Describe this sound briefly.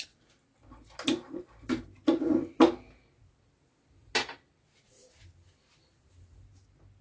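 Handling clicks and light knocks from a screwdriver and a relay socket with its relay being worked and set down on a desk.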